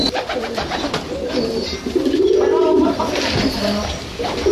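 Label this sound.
pigeon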